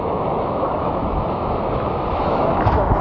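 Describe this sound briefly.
Surf rushing around a paddleboard riding through the waves, with whitewater splashing over the board's nose, heard through wind buffeting on a board-mounted action camera's microphone.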